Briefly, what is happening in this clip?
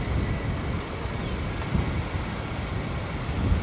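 Steady low rumble of a Boeing KC-46's two turbofan jet engines as the tanker climbs away at climb power after a touch-and-go.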